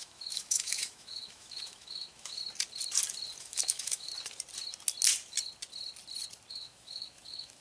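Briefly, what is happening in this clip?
Crickets chirping in a steady, even pulse, with scattered sharp crackles and clicks from a paper-and-kindling fire burning in a brake drum forge.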